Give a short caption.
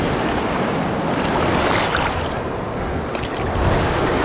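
Ocean surf washing onto the beach, swelling and easing as waves come in, with wind buffeting the microphone.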